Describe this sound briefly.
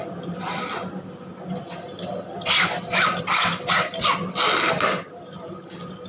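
A metal spoon scraping thick strained yogurt out of a bowl in short strokes, in three bursts.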